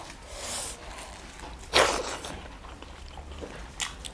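Close-miked eating sounds: soft chewing and fingers mixing rice and curry on a metal plate, with one short, sharp mouth or nose sound about two seconds in.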